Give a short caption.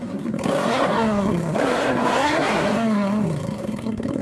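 Kawasaki Vulcan 800 V-twin running through aftermarket Vance & Hines exhaust pipes, on a re-jetted carburettor with a high-flow K&N air filter. It is blipped repeatedly by hand, the pitch rising and falling with each rev.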